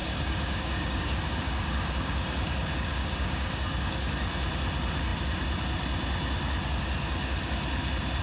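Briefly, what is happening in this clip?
Norfolk Southern diesel locomotives running at close range, a steady deep engine rumble with the noise of a freight train on the rails.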